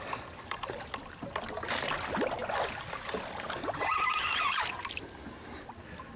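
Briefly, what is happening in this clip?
Water sloshing and splashing against the side of a small fishing boat while a fish is fought on a rod and reel, broken by about five short, pitched bursts of sound.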